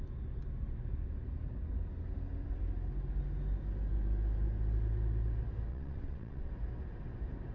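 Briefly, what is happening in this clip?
Road and engine rumble heard from inside a moving car's cabin.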